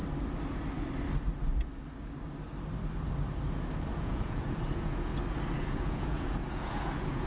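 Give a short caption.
Steady low engine and road rumble heard inside a moving car's cabin.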